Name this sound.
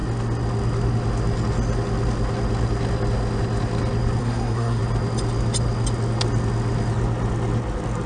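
drill press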